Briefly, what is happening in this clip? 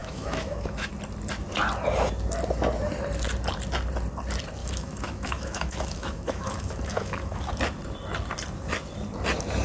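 Close-miked eating sounds: wet chewing, lip smacks and small clicks from a mouthful of rice and mashed bharta eaten by hand.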